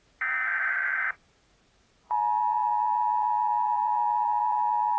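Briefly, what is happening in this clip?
Emergency Alert System SAME header.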